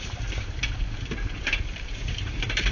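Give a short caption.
Steady low rumble of wind and sea noise on the camera microphone aboard a small boat.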